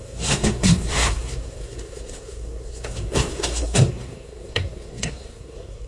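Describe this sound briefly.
Small metal lock parts clicking and clinking against the steel case of a garage lock as a part is pressed back into place by hand.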